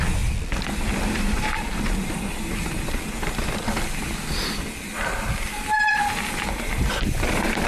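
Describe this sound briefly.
Mountain bike riding down a dirt trail: steady rumble of tyres, rattling bike and wind on the microphone.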